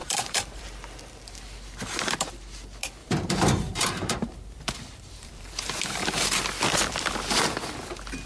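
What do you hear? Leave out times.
Hands working inside a sheet-metal gas furnace cabinet: scattered sharp clicks and knocks with stretches of scraping and rustling as wiring is pushed aside and the blower assembly is worked loose.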